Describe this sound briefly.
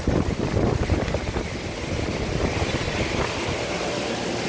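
Steady low mechanical hum of running machine-shop equipment.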